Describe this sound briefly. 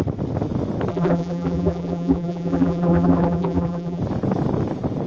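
Wind buffeting the microphone on a moving boat, a loud steady rumble with irregular gusty crackles, over the wash of choppy river water.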